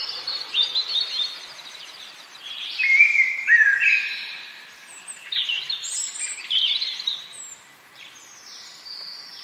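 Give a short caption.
Songbirds singing.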